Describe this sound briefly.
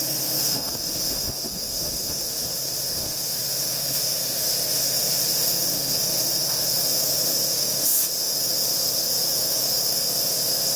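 Electric air compressor running steadily, pumping air through a hose into a tyre.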